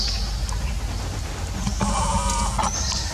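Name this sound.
animal calls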